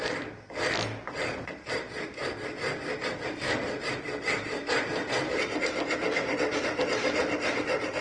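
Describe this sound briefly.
Hand rasp shaping a walnut hammer handle clamped in a vise.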